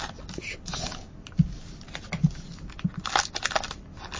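Foil wrappers of Panini Donruss soccer card packs crinkling as they are handled, with their tops snipped open by scissors. Irregular crackles and a few sharp snips.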